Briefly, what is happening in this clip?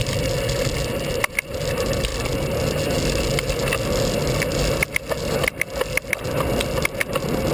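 A vehicle driving along a winding road: engine and wind noise picked up by a vehicle-mounted camera, a steady drone broken by brief sudden drops in level several times.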